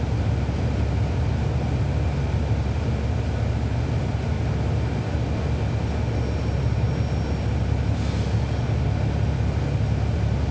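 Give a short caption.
Cabin sound aboard a 2012 NABI 416.15 transit bus: its Cummins ISL9 inline-six diesel engine running with a steady low rumble and a faint steady high whine.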